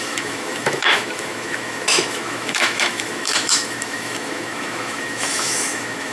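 Scattered light clicks and knocks of a metal speed square being slid and set down on paper over a wooden table and of pens being put down and picked up. About five seconds in comes the soft scratch of a Sharpie marker drawn along the square's edge on paper.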